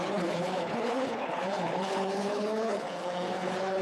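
Rally car engine revving hard under acceleration, its pitch climbing and falling through the gears, with a brief lift about three seconds in.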